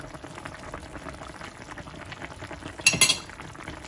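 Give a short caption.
Chicken tinola soup simmering in a pan, a faint steady bubbling hiss. A few short sharp knocks or clinks break through it.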